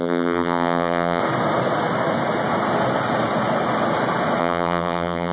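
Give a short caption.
Volvo 245 engine running with the hood open during a Seafoam intake-cleaning treatment, a steady churning run, like a big old washing machine.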